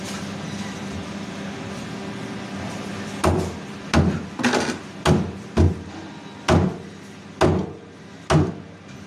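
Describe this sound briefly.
Large knife chopping a black snapper crosswise into steaks on a wooden chopping block.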